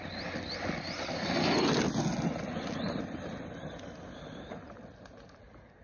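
Arrma Big Rock 3S RC monster truck on gravel: its brushless electric motor whines up in short throttle blips while the tyres crunch over the gravel. The sound is loudest about one and a half seconds in, then fades away.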